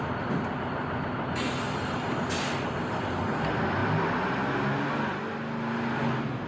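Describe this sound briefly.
Bus terminal ambience: bus engines running and revving up as buses pull in and away.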